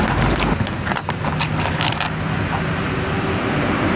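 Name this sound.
stones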